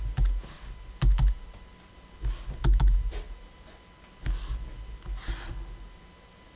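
Irregular clicking from working a computer, with small clusters of sharp clicks and dull thumps on the desk. The loudest cluster comes about two and a half seconds in.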